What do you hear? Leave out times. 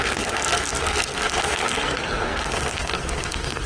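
Hot oil sizzling as a giant papor wafer deep-fries in a large wok, with scattered pops.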